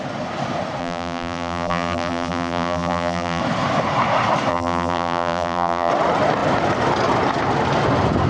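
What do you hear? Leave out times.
Miniature 10.25-inch gauge 2-4-2T steam tank locomotive hauling its carriages as it approaches and runs past.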